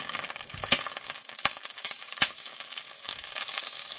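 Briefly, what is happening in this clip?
Sliced garlic frying in oil in a pan.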